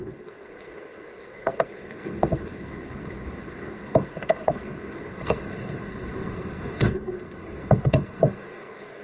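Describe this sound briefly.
Metal pliers clicking and tapping against the aluminium body of a Mikuni BS34 carburetor while gripping and working a cap loose.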